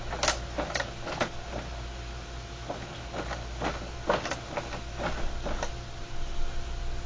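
Scattered light clicks, knocks and scrapes of containers and tools being handled on a workbench while a batch of gelcoat is mixed, over a faint steady hum. Wind rumbles on the microphone near the end.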